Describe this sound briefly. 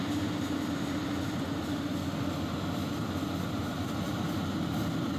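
Yanmar YH850 rice combine harvester running in the field as it cuts and threshes, a steady diesel engine drone mixed with machinery noise.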